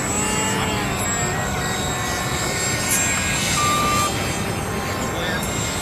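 A steady, low, engine-like drone, with faint voices and a short high tone about four seconds in.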